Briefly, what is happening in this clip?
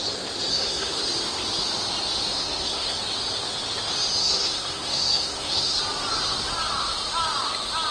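Cicadas droning steadily in a high, pulsing chorus that swells and fades.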